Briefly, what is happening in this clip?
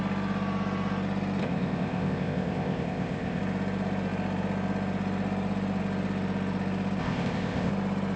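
Kubota BX23S sub-compact tractor's three-cylinder diesel engine running steadily while its front loader lifts a heavy log, the engine note shifting slightly a few times.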